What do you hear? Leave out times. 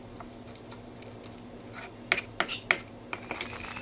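Metal spoon stirring and scraping thick, wet sweet-potato cookie dough around a bowl, with sharp clinks where the spoon strikes the bowl's side, several in quick succession.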